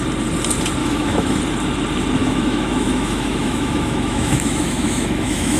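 Boat engine idling steadily in forward gear, holding the bow against the ice.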